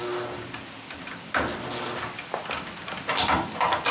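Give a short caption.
Hand drill turning a step drill bit through the steel of a truck frame to enlarge a hole.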